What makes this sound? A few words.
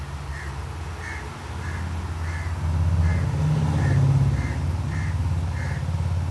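bird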